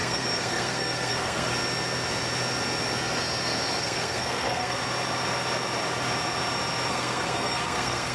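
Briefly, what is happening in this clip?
Steady hum of factory machinery, carrying several steady tones.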